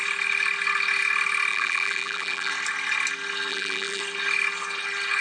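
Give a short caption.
Bench drill press running, its bit boring into a small hardwood block.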